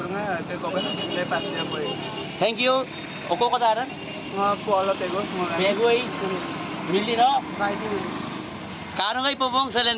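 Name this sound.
speech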